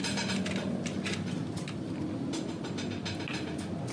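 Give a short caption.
Light clicks and clinks of metal as a dismantled refrigerator compressor's crankcase is handled and turned over a metal tray.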